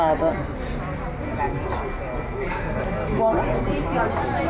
Porto, Largo de Mompilher
last night in porto, joking and singing with the Portuguese language
28 July 2010, 23:19